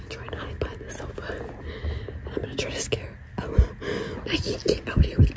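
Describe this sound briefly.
Hushed whispering close to the microphone.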